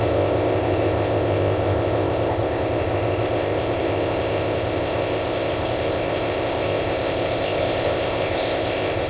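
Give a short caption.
Air-driven vacuum extractor running steadily: compressed air hissing through it while dirty oil and flushing fluid are sucked out of the engine into its clear canister, over a steady hum.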